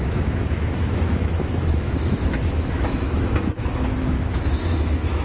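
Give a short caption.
Ferry under way: a steady low rumble and hum from the ship's engines carried through the deck and cabin, over a continuous rushing wash.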